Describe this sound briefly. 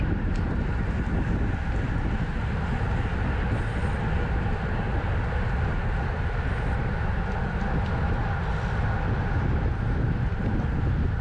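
Wind buffeting the microphone of a camera on a bicycle ridden at race speed, with a steady road rumble beneath.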